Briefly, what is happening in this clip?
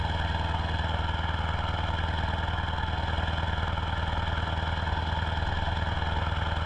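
Scania truck's diesel engine running steadily at cruising speed, mixed with rushing wind and road noise on a camera mounted outside the cab.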